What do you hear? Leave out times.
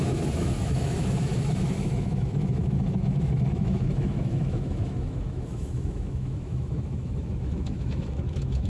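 Automatic car wash brushes and water spray going over the car, heard muffled from inside the cabin, swelling and fading in waves over a low rumble, with the Corvette's V8 idling underneath.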